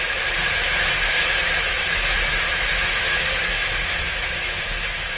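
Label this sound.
car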